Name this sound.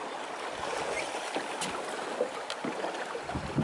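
trolling motor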